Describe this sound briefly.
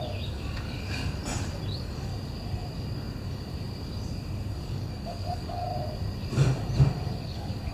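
Garden birdsong.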